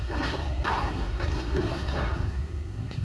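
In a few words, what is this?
knocks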